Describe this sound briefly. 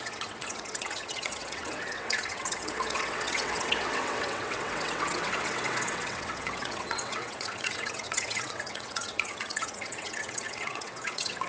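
A thin stream of water dripping and trickling into a water-filled ceramic basin, a steady run of small irregular splashes.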